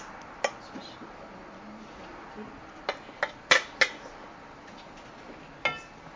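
A metal spoon clinking against a ceramic casserole dish as grated green banana dough is scooped out, giving scattered sharp clinks: a quick run of three or four about two and a half to three and a half seconds in, and one ringing clink about five and a half seconds in.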